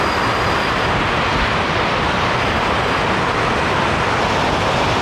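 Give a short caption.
Water rushing over a low weir close by: a steady, even rush that does not change.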